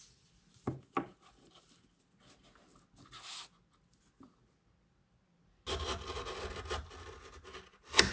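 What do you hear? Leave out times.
Leatherworking bench sounds: leather and hand tools being handled, rubbed and scraped on the bench, with a few sharp knocks and clicks.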